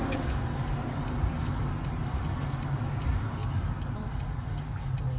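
Steady low rumble of a car's engine and tyres heard from inside the cabin while driving, with a few faint ticks over it.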